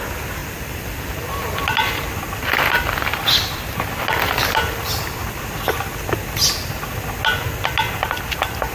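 A baby monkey at play: faint, irregular small taps and clicks, about a dozen, with a few short high squeaks among them.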